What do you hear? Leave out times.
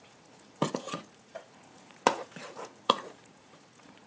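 Metal spoon stirring and scraping a wet curry paste of blended garlic and ground spices around a bowl, in irregular short clicks and scrapes.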